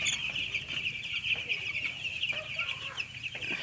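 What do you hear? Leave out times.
A large flock of six-day-old broiler chicks peeping without pause, many high chirps overlapping into one steady chorus.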